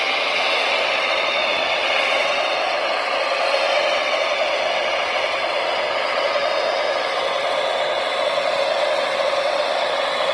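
Radio-controlled model wheel loader running steadily as it tows a trailer, giving an even, mid-pitched motor and gear whir with a higher whine over it.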